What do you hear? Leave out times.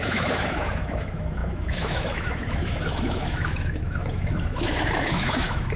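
Steady running, trickling water, like a small stream, with a few louder swells of rushing noise.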